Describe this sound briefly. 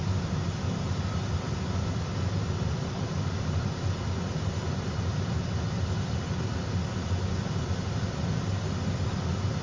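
Airbus A320 cockpit noise: a steady low rumble of engines and airflow, unchanging throughout.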